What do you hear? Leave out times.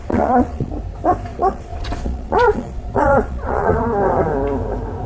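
Twelve-day-old Great Dane puppies squeaking and whimpering.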